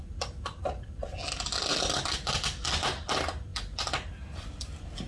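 Paper food wrapper crinkling and rustling for a couple of seconds, starting about one and a half seconds in, with scattered small taps and clicks around it.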